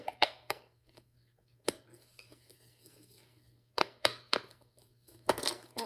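Plastic pop tube fidget toy being worked as a snapper: a string of sharp snaps in irregular clusters, with a lull in the middle.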